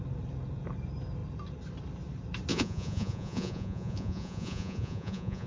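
Steady low rumble of a car heard from inside the cabin, with a few faint clicks about two and a half seconds in.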